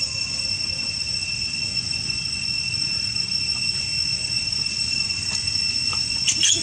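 Insects drone steadily and high-pitched in the background. About a second before the end, a baby macaque breaks into a rapid series of sharp, high-pitched screams, about six a second, as it is separated from its mother.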